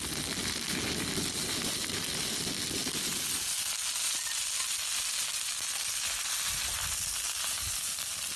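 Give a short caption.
Chicken drumsticks sizzling as they fry in a pan, a steady crackling hiss with a few sharp clicks. It dips a little.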